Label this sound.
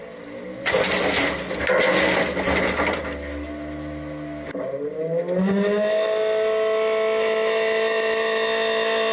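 garbage truck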